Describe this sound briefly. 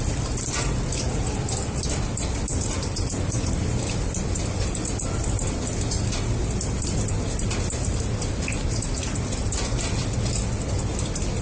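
Rain falling during a thunderstorm, with steady close drips and many single drops ticking on a hard surface.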